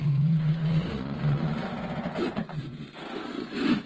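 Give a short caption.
Peel ply being pried up and torn off a freshly cured epoxy repair on a fibreglass hull: irregular scraping and tearing noises with sharp snaps.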